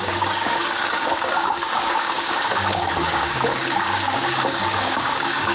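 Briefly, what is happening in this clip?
Starch-coated river fish deep-frying in a pot of hot oil under a glass lid: a steady, loud sizzle and crackle of vigorously bubbling oil.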